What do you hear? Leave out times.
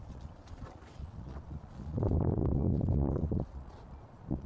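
Outdoor ambience on a bridge.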